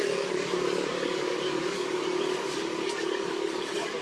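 A motor vehicle's engine running with a steady hum that slowly fades.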